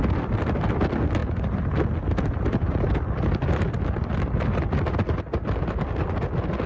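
Wind buffeting the microphone: a loud, steady rumble with rapid crackles.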